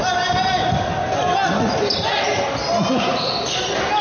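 Indoor basketball play on a hardwood gym floor, echoing in a large hall: the ball bouncing, sneakers squeaking, and players' voices. Short, high squeaks cluster in the second half.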